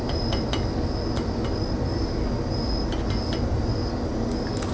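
Crickets chirping: a high-pitched pulse that repeats about every half-second to a second, with a few faint clicks.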